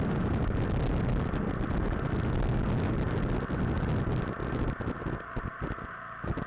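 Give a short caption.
Motorcycle riding at speed with a steady engine drone, while wind buffets the bike-mounted camera's microphone.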